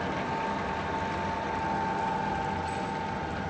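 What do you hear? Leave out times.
Tissue paper slitter-rewinder running with a steady hum and a steady whine.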